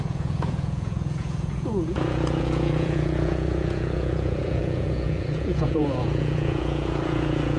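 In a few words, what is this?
engine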